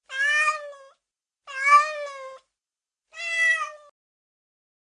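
Domestic cat meowing three times, each meow a little under a second long and about a second and a half apart.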